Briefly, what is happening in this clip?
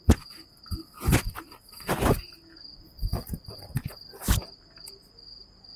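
Crickets chirping in a steady high trill. Over it come a few short rustles and handling noises.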